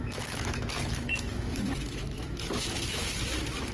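Groceries handled at a shop checkout: packaging crinkling and items knocking against a plastic shopping basket over the shop's background noise, with one short beep about a second in and a sharp knock near three seconds. The sound drops to a faint hush just before the end.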